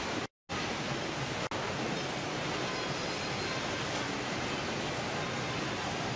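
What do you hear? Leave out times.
Steady, even noise of fish-processing machinery, conveyors and running water on a factory ship's processing deck.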